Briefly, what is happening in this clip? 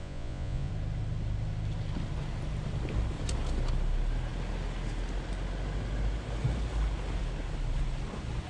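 Off-road 4x4 driving slowly up a muddy, gravelly, snow-covered trail: a low steady engine drone under tyre noise on gravel and slush, with wind buffeting the microphone.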